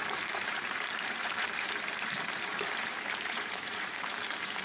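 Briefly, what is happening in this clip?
Pieces of sea ribbonfish shallow-frying in hot oil in a nonstick pan: a steady sizzle with scattered sharp pops and crackles of spitting oil.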